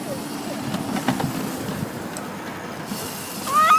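MX500 electric dirt bike's motor and chain drive giving a steady low whir as it rides over grass, with a few faint ticks. Near the end, a child's short high rising call.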